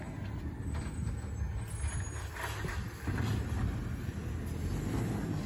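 Diesel engine of a recycling garbage truck running as the truck rolls slowly along, a steady low rumble, with a brief louder noise a little past halfway through.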